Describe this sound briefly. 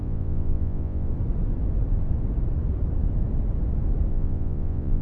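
Brown noise: a steady, deep hiss, strongest in the bass and fading away toward the highs, with no changes or events.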